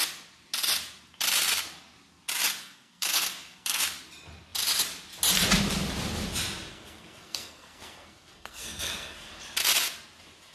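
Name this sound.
macaw wings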